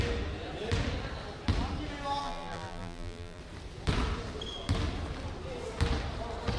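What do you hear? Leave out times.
Basketball bouncing on a gym floor.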